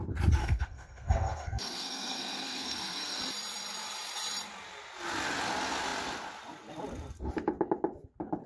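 Steel trowel scraping and spreading cement mortar on a granite stair step: a steady, rough scraping.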